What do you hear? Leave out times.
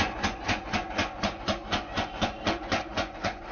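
A 45 kg power hammer forging a red-hot steel bar.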